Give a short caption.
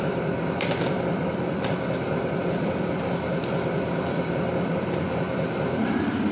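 Engine sound module on a 1/16 MN D90 RC crawler, its small speaker playing a simulated truck engine running steadily.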